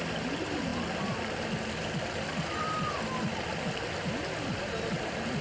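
Steady outdoor rushing noise with faint voices under it. It cuts off suddenly near the end.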